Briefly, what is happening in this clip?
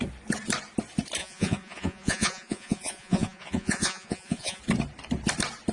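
Automatic hang-tag feeding machine cycling.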